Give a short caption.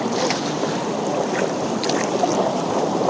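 Choppy seawater sloshing and lapping close to the microphone, with wind on the microphone and a few small splashes.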